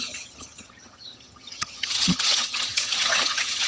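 Footsteps through dense undergrowth: leaves and stems rustling and crunching, with a sharp twig snap a little under two seconds in. Quiet at first, louder from about halfway.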